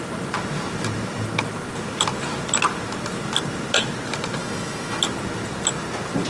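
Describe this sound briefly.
Computer mouse and keyboard clicks.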